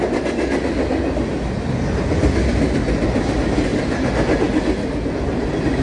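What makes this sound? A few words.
freight train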